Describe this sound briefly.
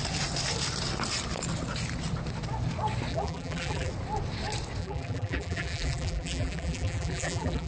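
A dog panting, faint.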